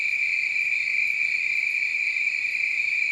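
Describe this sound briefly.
A chorus of crickets trilling steadily and without a break, high-pitched and even in level throughout.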